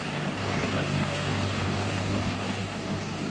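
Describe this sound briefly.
Derette XC1100 mini tracked loader running steadily with a low drone as it drives on a concrete floor, its rubber tracks in the resonance that shakes the machine on concrete.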